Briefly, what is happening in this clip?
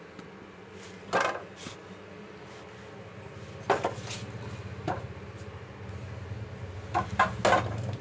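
Hitachi miter saw handled with the motor off: its spring-loaded head is pivoted down and up, giving a series of separate metal and plastic clunks and knocks.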